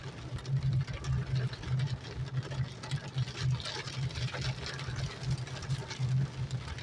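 Heavy rain falling on a car's roof and windshield, heard from inside the cabin as a steady hiss flecked with small impacts. Under it runs the low hum of the car's engine and tyres on the wet road.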